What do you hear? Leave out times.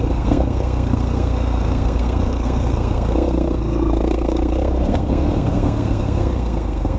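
Dirt bike engine running as it is ridden along a trail.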